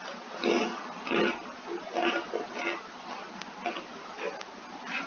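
Chewing of a crunchy hot puffed snack: a series of faint, irregular crunches, roughly one every half second to a second.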